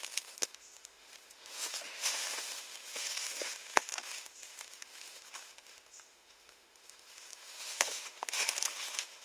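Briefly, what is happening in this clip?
Footsteps crunching and rustling through dry leaf litter, in irregular spells of slow walking broken by short pauses.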